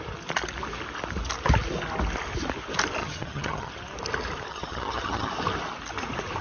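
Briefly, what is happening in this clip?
Kayak paddle dipping and splashing in moving river water, with the water running and sloshing around the hull and many scattered knocks and bumps.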